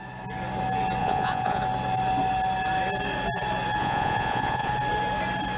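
A steady mechanical hum with street noise and faint distant voices.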